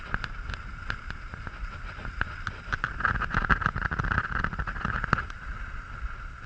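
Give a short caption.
Skis sliding and scraping over packed, groomed snow during a downhill run, a continuous rushing noise with wind on the microphone. A few sharp knocks come through now and then.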